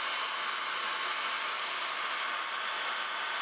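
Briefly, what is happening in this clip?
Hand-held hair dryer running steadily: a continuous rush of blown air with a faint steady whine, used as a heat source to soften glue.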